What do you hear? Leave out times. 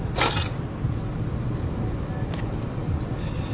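Metal serving tongs and spoons clinking and scraping against steel buffet pans as food is dished onto a plate, in scattered clicks and clatter over a steady low kitchen hum.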